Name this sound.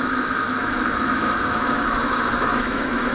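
motorcycle engine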